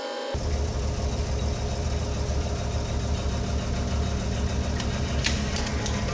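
A hydraulic press's pump motor runs with a steady low hum. From about five seconds in, sharp cracks and clicks come through as the ram bears down on a Dell computer mouse and its plastic shell starts to break.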